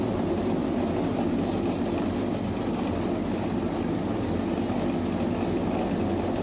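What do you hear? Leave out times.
Concrete vibrating table running with a steady mechanical hum, shaking steel door-frame moulds full of fresh concrete to settle it and drive out air.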